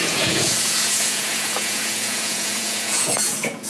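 Water running steadily for about three seconds, then stopping, followed by a small click.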